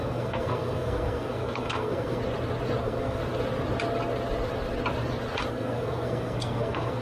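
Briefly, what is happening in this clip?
Scattered light clicks and knocks, about a dozen at irregular intervals, as a plastic-shrouded radiator cooling fan assembly is worked into place in a car's engine bay, over a steady background hum.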